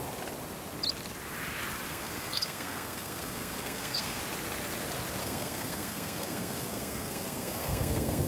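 A steady outdoor hiss of weather, with short high chirps about every second or so. About eight seconds in, a deep rumble swells up and holds.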